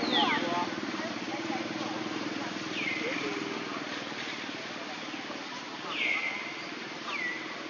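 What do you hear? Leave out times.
Short, high animal calls, each sweeping downward, come singly or in quick pairs.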